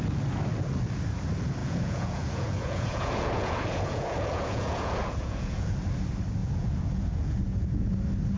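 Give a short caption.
Wind buffeting the microphone, a steady low rumbling noise.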